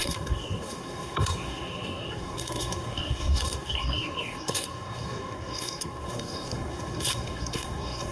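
Fillet knife cutting along a striped bass's backbone on a wooden table, with several sharp clicks and knocks, the loudest about a second in. A bird chirps a few times around the middle.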